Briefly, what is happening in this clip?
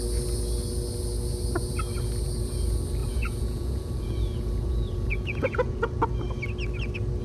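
Silkie chickens clucking and peeping in short, scattered calls while they peck.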